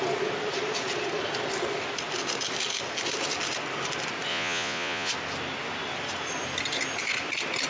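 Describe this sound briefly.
A small trowel scraping and spreading wet cement mortar, in runs of short, repeated scraping strokes.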